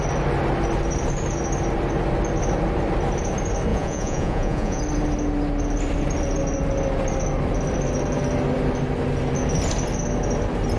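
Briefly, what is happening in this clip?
Optare Solo bus's Mercedes turbo-diesel engine running, heard inside the passenger saloon: a steady loud drive noise with engine tones that shift in pitch and a high, wavering turbo whistle above it.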